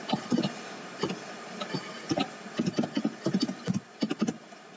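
Computer keyboard being typed on: about twenty sharp keystroke clicks at an uneven pace, some coming in quick runs.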